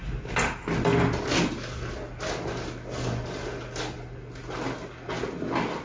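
A leather handbag being handled and rummaged through: a string of irregular rustles and knocks as things inside are moved about, the loudest about half a second in.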